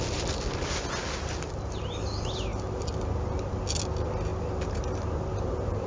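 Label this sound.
bird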